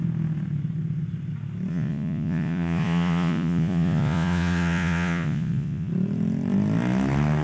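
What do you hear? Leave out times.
Tuned Yamaha Mio scooter with its single-cylinder four-stroke engine bored up to 150cc, revving up hard and dropping back over and over as it accelerates out of each turn of a cone course.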